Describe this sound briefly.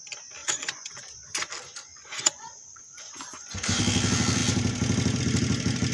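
Scattered clicks and taps of metal hand tools over a faint, steady high hiss.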